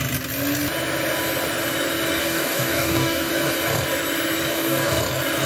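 Electric hand mixer running, its steel beaters whipping cream cheese and sweetened condensed milk in a glass bowl into a frosting. The motor's whine steps up in pitch about half a second in, then holds steady.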